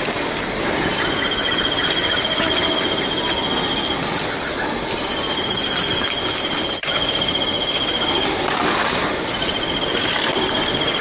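Insects trilling: a high, pulsed trill repeats in runs of about two seconds, and a higher, steady buzz joins it from about two and a half to six and a half seconds in. A couple of brief rustles come near the end.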